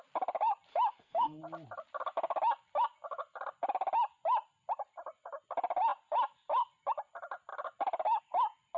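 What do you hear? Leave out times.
White-breasted waterhen calling.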